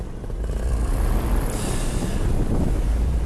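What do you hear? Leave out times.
Paramotor engine and propeller throttled back, with mostly rushing air heard for much of the time.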